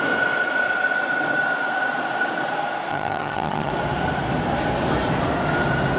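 Toronto TTC subway train at a station platform: a steady rumble with a high whine running through it. A deeper rumble joins about three and a half seconds in.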